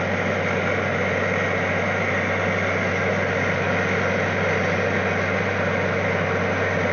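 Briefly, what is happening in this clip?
Road milling machine (cold planer) at work: a steady diesel engine drone mixed with the grinding noise of its cutting drum chewing up the asphalt, unchanging throughout.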